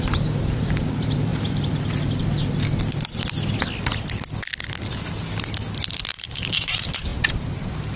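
Small waves lapping on a pebbly shore: scattered clicks and crackles, with a brief hissing wash about five and a half to seven seconds in, over a steady low hum.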